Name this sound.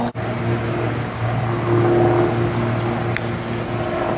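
engine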